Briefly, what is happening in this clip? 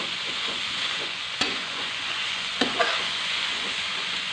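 Shredded mackerel tuna, chilies and tomatoes sizzling in a wok while a metal spatula stirs them, scraping and clacking against the pan at irregular intervals. The mixture is being cooked down until its added water has reduced and the seasoning is absorbed.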